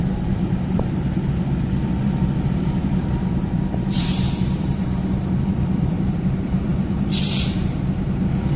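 KAI diesel-electric locomotive idling with a steady low hum, with two short sharp hisses of released compressed air, about three and a half and seven and a half seconds in.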